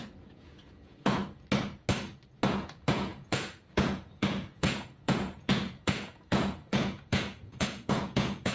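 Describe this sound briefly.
Blacksmiths hammering a red-hot sugarcane-cutting machete (bendo) blade on a small steel block anvil with hand hammers, sharp metal-on-metal blows.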